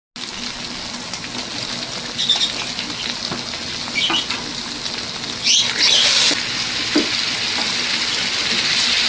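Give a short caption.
Stew simmering and sizzling in a pan, with sharp clicks and knocks of ingredients and a utensil against the pan as the pot is stirred.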